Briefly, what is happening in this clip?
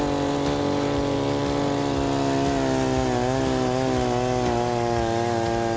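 Stihl 034 two-stroke chainsaw revving up and cutting through a tree stump with a freshly sharpened chain. The engine pitch sags and recovers as the cut loads it.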